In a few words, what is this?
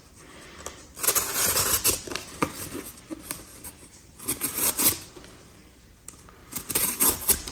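knife cutting cardboard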